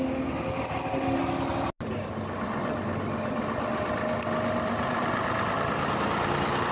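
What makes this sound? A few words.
bus engine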